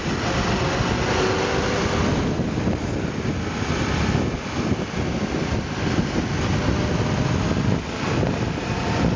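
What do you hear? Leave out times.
Riding noise from a motorcycle on the move: wind rushing over the microphone with the engine running beneath it.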